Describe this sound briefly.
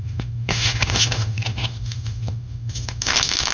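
Foil wrapper of a Yu-Gi-Oh booster pack being torn open and crinkled by hand.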